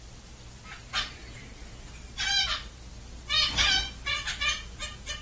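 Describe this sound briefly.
Zebra finches calling.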